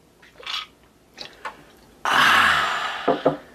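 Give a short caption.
Swallowing gulps of iced orange soda from a glass, a series of soft gulps and clicks.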